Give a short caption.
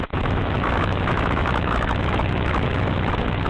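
Loud, steady whirring of a small motor right at the microphone.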